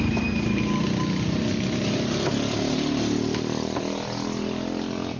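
A small engine running close by, its pitch rising and falling, stopping abruptly near the end.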